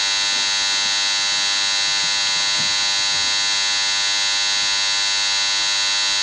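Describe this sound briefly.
Steady electrical hum made of many fixed high tones.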